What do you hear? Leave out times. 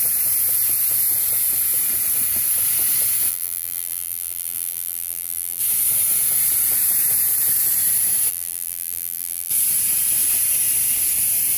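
Russell steam traction engine letting off steam in a steady, high hiss.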